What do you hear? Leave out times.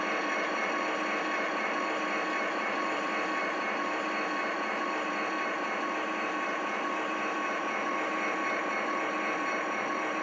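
Model railroad diesel locomotives hauling a coal train, running with a steady whirring drone that holds several fixed tones.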